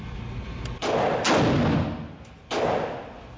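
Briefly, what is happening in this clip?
Century Arms Micro Draco VSKA, an AK-pattern pistol in 7.62x39, fired semi-automatically in a long string of about two dozen single shots.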